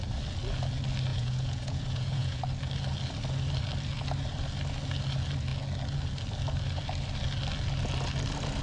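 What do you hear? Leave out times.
Steady low rumble and hum of a bicycle rolling along a dirt road, with tyre noise and a few faint ticks.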